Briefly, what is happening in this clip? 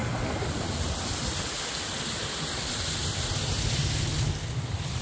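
Motorboat engine running low and steady, with a hiss of wind and water over it.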